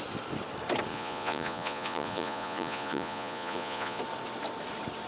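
Small waves slapping and knocking against the hull of a small boat riding a light chop, in irregular sharp slaps. A faint steady tone joins about a second in.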